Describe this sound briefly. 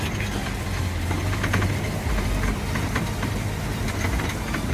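Off-road 4x4 engines running as the vehicles crawl over a rough dirt track, a steady low rumble with scattered knocks and rattles.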